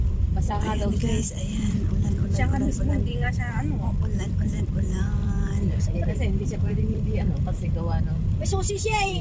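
Steady low rumble of a car driving on a flooded, rain-soaked road, heard from inside the cabin, with people talking over it.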